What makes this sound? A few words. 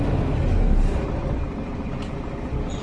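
bus engine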